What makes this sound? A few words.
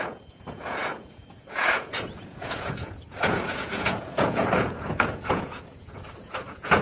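metal roof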